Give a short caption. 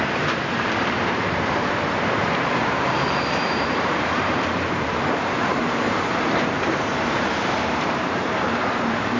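Heavy demolition excavator running under load as its attachment crunches through a concrete building, a steady dense din with a few faint knocks of falling debris.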